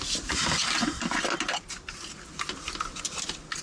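Plastic water bottle with a thick plug of ice inside being squeezed and worked by hand: dense crinkling and crackling of the plastic with knocks of ice for about two seconds, then only scattered clicks.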